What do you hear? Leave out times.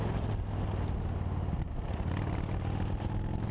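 Motorcycle engine running while riding, heard from the handlebars, its pitch sliding down and back up several times as the rider eases off and opens the throttle.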